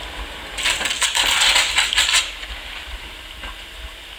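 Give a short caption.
Electric train's current-collector shoes arcing against an iced third rail, a rapid crackling and snapping over the low rumble of the train.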